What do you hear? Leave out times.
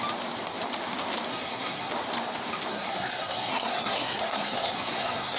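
7¼-inch gauge miniature steam locomotive, a model of an LMS Duchess Pacific, running under steam with rhythmic exhaust beats and the rattle of its running gear.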